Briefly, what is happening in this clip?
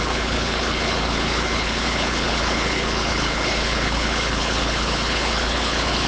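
Wood-Mizer LT40 portable band sawmill running steadily under load, its engine humming evenly while the band blade cuts lengthwise through a white pine log.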